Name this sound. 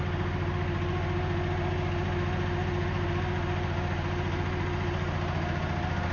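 engine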